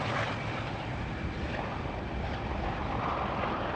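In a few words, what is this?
steam train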